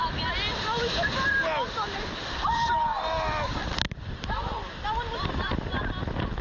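Water rushing and splashing under a raft tube as it slides round a water-slide bowl and down the chute, with wind buffeting the microphone. Riders' voices call out over it, and there is one sharp knock a little past halfway.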